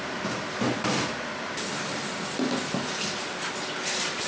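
Knocks and clunks of things being handled and set down in a kitchen: two sharp knocks about a second in, then two more a little before three seconds.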